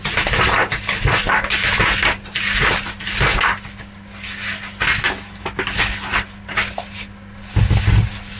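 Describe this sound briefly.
Paper pages of a large book being turned by hand: a series of papery swishes and rustles.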